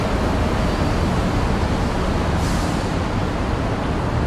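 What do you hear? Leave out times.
City street traffic noise.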